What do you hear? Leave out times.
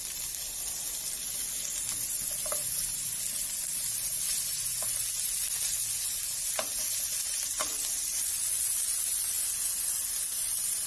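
Carrot sticks frying in hot oil in a nonstick pan: a steady sizzle.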